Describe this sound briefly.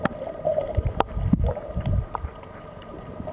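Underwater sound around scuba divers, with bubbles from their regulators rumbling irregularly.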